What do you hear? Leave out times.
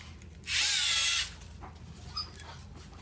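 LEGO Mindstorms EV3 robot's electric motors whining as it drives.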